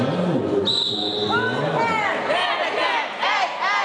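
A short, steady, high tone sounds about a second in. It is followed by a small dog barking rapidly and repeatedly in high-pitched yaps, over the murmur of a crowded hall.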